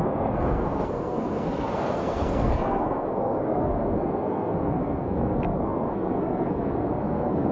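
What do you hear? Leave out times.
Steady rush of surf breaking and washing over a shallow reef, mixed with wind buffeting the microphone.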